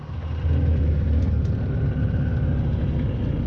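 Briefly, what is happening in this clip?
Small fishing boat's outboard motor running steadily with a low rumble.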